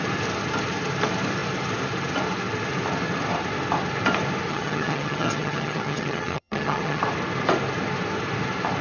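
Onion, capsicum and green chilli sizzling in oil and sauces in a nonstick frying pan, stirred with a wooden spatula that gives occasional light taps and scrapes against the pan. The sound drops out for an instant about six and a half seconds in.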